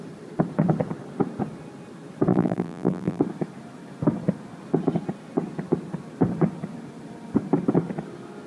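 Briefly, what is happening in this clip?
Fireworks shells bursting.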